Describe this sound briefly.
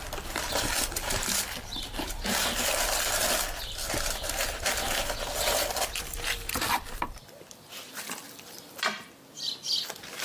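Rustling and crinkling of aluminium foil with handling noises of roast lamb being pulled apart, coming in several loud stretches with quieter gaps between.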